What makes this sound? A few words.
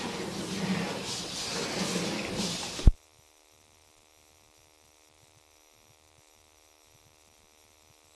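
electrical hum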